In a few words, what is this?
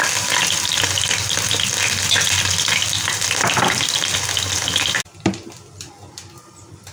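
frying food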